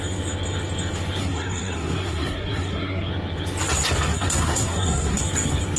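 A feathered cat wand toy swished and fluttered quickly through the air, starting about three and a half seconds in, as a cat swats and pounces at it, with sharp knocks and rustles. A steady hum from a small electric fan runs underneath.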